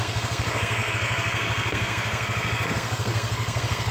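Honda Click scooter's small single-cylinder four-stroke engine idling steadily with a fast, even pulse. A soft hiss comes in about a second in and stops near the three-second mark, with a couple of light clicks.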